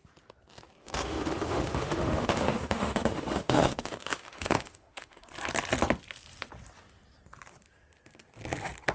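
Packing tape being ripped off a cardboard shipping box: one long tearing pull starting about half a second in, then shorter rips. A few sharp knocks on the cardboard come near the end.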